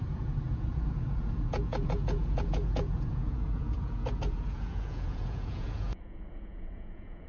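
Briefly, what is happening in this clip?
Car driving on a wet road, heard from inside the cabin: a steady low rumble of engine and tyres.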